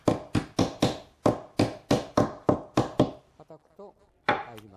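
Light, rapid taps of a flat wooden block on thin kumiko wood pieces, about three to four a second, pushing a small strut fully into its grooves in the base frame. The tapping stops after about three seconds, with a few faint ticks and then a single louder knock near the end.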